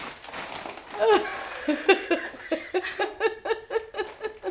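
A young woman laughing, a quick run of short pitched bursts, about four a second, after a sliding vocal exclamation about a second in.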